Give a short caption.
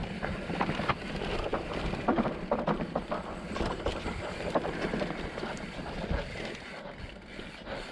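Enduro mountain bike riding fast over rough dirt trail.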